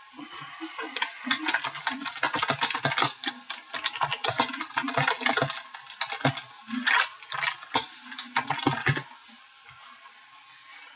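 Typing on a computer keyboard: quick runs of key clicks, starting about half a second in and stopping a little over two seconds before the end.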